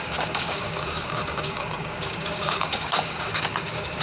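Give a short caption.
Pages of a large picture book being handled and turned: faint paper rustles and a few light taps.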